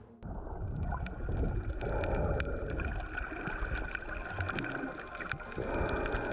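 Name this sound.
underwater ambience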